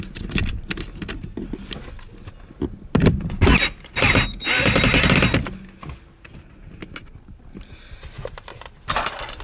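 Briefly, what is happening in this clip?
A screw with a washer and wire loop being threaded into a steering-column hub with a screwdriver: scattered metallic clicks and rattles.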